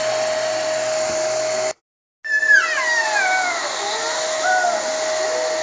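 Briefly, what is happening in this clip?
Vacuum cleaner running steadily with a constant high whine as its wand head is worked over a mattress.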